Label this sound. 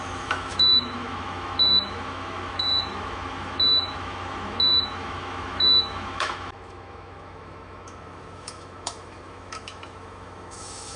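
frying food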